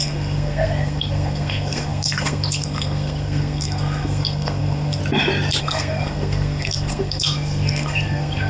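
Close-miked chewing of a mouthful of soft stewed cabbage and potatoes: faint, scattered wet mouth clicks and smacks over a steady low hum.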